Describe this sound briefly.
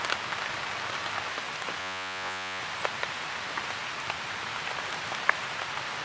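Small campfire of feather sticks crackling and popping as it catches and burns, over a steady hiss.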